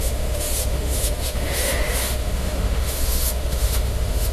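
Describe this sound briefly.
Paintbrush stroking gilding adhesive onto a paper journal page: soft scratchy brush strokes, several times, over a steady low hum.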